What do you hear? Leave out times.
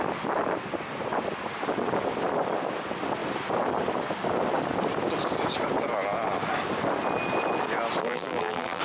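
Busy city street ambience: steady traffic noise with passers-by talking.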